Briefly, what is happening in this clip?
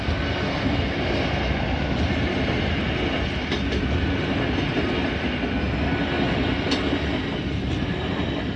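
Great Western Railway Intercity Express Train passing at speed: a steady rumble of wheels on the rails.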